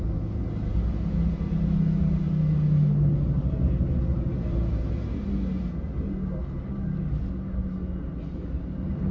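Inside the cabin of a 2007 Mercedes-Benz O500LE low-floor bus, engine and drivetrain running under way. The engine note rises as the bus accelerates, then steps in pitch as the gears change, over a steady road rumble.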